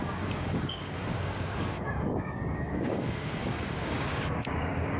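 Diesel engine of a Hino tractor unit pulling a loaded lowboy trailer, running steadily as the truck rolls slowly past, over a background of traffic noise.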